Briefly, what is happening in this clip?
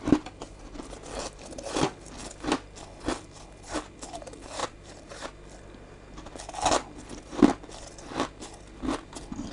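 Close-miked biting and chewing of freezer frost: a steady run of irregular, crisp crunches.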